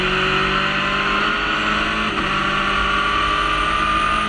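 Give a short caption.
Honda Hornet four-cylinder motorcycle engine of a Formula Predator's single-seater race car, heard onboard at speed: its pitch climbs under acceleration and drops back at each upshift.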